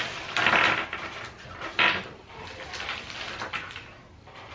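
Clear plastic bag of individually wrapped chocolates crinkling and rustling as it is opened and emptied. The loudest rustles come about half a second in and in a sharp burst about two seconds in, then fainter rustling.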